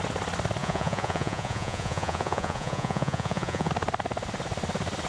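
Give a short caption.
Sikorsky S-92A helicopter's rotors and twin turboshaft engines at take-off power as it lifts off and climbs out.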